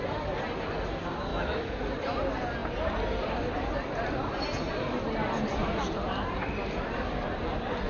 Aarau, Walk, Evening before Maienzug, Schweiz - Vorabend1
A short walk through Milchgasse, Rathausgasse to Kirchplatz, where canons are going to be prepared. Note the quite different sound compared to earlier walks.